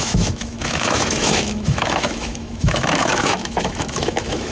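Plastic produce bags and the black trash-bag liner crinkling and rustling in irregular bursts as a gloved hand rummages through bagged fruit and vegetables, with a couple of dull knocks.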